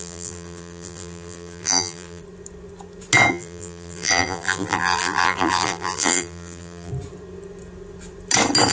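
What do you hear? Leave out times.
Spoon and spatula clinking and scraping against a pot and a saucepan while milk is poured and stirred.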